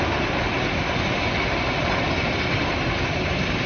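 Storm Chaser roller coaster train climbing its lift hill: a steady clattering rumble of the lift at an even level.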